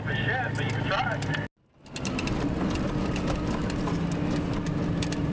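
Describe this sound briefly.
Off-road vehicle's engine running steadily at low trail speed, a constant low drone.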